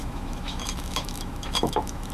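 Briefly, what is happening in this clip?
Kitchen handling sounds while a toast is finished: a few light knocks of a spoon and hands on a plate.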